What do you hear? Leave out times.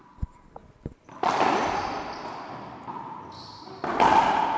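Racquetball rally in an enclosed glass-walled court.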